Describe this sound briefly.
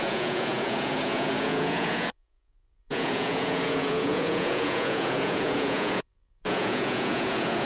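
Dirt-track open-wheel modified race cars' engines running at racing speed, under a heavy even hiss.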